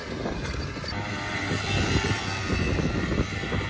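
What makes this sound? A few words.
quad bike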